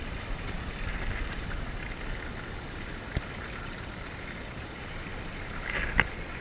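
Water sloshing against the hull of a small open fishing boat, over a steady low rumble; a single sharp knock about halfway through.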